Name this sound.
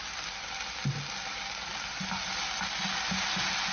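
frying pan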